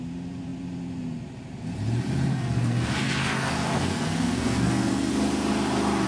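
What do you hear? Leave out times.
An off-road 4x4's engine revving up and down as it drives through a flooded mud hole.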